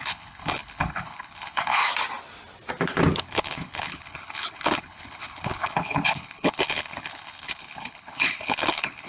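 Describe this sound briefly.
Cardboard packaging and paper inserts being handled: scattered rustles, scrapes and light knocks.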